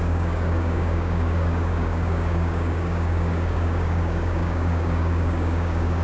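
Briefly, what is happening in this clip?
Steady low hum under a constant hiss, droning on unchanged with no breaks.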